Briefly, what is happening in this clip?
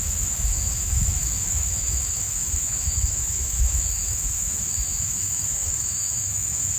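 Insects droning steadily at a high pitch.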